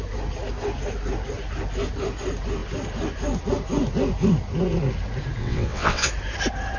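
Caulking gun squeezing out a bead of high-heat RTV silicone: a faint wavering squeak midway, then three sharp clicks from the gun near the end.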